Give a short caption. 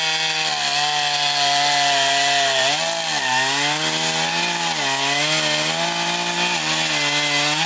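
Oleo-Mac two-stroke chainsaw idling with rapid, even firing.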